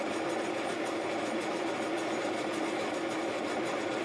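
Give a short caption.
A 5-inch gauge GWR 14XX model steam locomotive running on a set of rollers, its wheels and coupling rods turning with a steady, even mechanical running sound.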